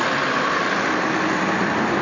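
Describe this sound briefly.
Diesel fire trucks pulling out of the station. A pumper's engine grows louder as it drives past close by.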